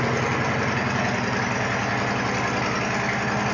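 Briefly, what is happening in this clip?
2013 Honda Stateline's V-twin engine, fitted with Cobra aftermarket pipes: a few faint clicks.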